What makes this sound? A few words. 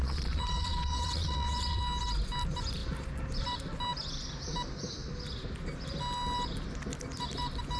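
kitten eating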